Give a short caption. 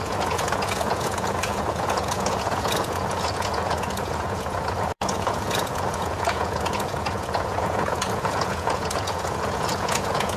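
Fire crackling.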